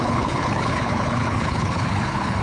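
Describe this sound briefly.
Scania R450 truck's diesel engine idling steadily.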